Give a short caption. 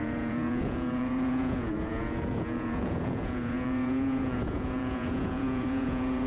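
Ski-Doo snowmobile engine running hard while riding, loud and close. Its pitch rises and falls again and again as the throttle changes, over a rough rumble.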